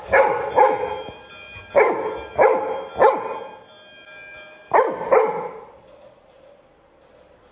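Labrador retriever barking: about eight loud barks in three quick groups, stopping about five and a half seconds in.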